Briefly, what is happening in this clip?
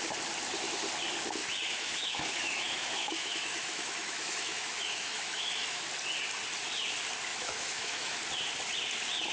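A woodland brook running steadily, its babble a continuous hiss, with a few brief high bird calls and some faint soft knocks.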